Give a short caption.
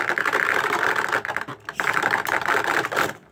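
Beyblade Burst spinning tops (Spriggan Requiem against Revive Phoenix) whirring and clashing in a plastic Beyblade stadium.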